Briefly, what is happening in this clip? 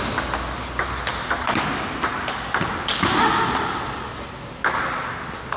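Table tennis rally: the ball clicking sharply off paddles and the table in an uneven string of hits.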